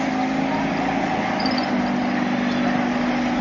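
Illuminated Western Train tram running along the tramway toward the listener, with a steady electric hum over road traffic noise.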